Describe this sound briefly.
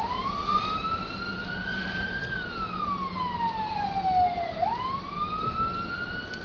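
Emergency siren sounding a slow wail.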